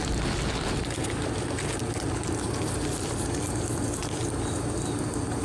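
Rabbit chewing fresh leaves close to the microphone: quick crisp crunching clicks, thickest in the first half, over a faint steady hiss.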